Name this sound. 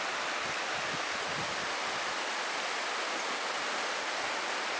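stream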